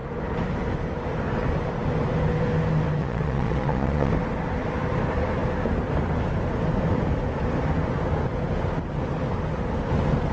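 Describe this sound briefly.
Road and engine noise of a car cruising on a freeway, heard from inside the cabin: a steady rumble with a thin, steady hum above it.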